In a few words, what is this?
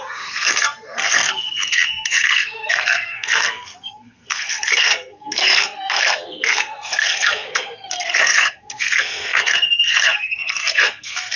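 trowel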